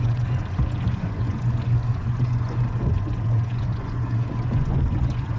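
Boat engine running steadily at idle, a constant low hum, with water lapping against the hull.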